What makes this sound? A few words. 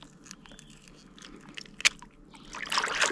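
water splash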